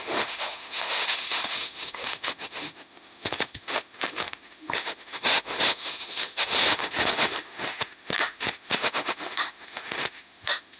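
Fingers handling a small silicone pop-it keychain and pressing its bubbles: irregular soft clicks and pops, with rubbing and scraping between them.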